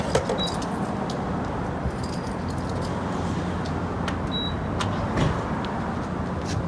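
Gas pump being handled: the fuel nozzle lifted from its holder, a grade button pressed and the rubber hose pulled out, giving scattered light clicks and knocks over a steady low hum.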